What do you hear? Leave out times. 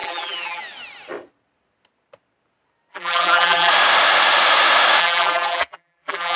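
Electric drill boring into the axle nut of a rear drum-brake hub.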